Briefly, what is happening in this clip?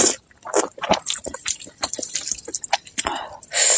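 Close-miked noodle eating.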